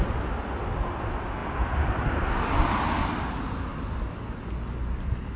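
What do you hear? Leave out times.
Road traffic on a multi-lane city avenue: several cars pass one after another, each a rising and falling swell of tyre and engine noise.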